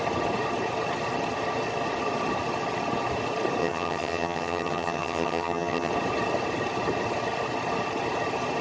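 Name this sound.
boat engine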